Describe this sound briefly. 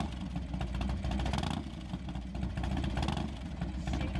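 Harley-Davidson Dyna Low Rider's V-twin engine idling, revved in repeated short blips of the throttle.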